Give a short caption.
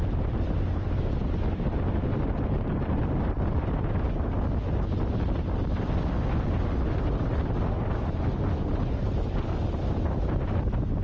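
Loud, steady wind buffeting the microphone aboard a small motorboat under way, with the boat's running noise underneath.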